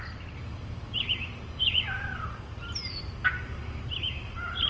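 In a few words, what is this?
turkey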